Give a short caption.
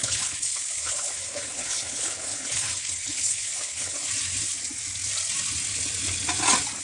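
Kitchen tap running onto a metal pot in a stainless steel sink as the soap is rinsed off.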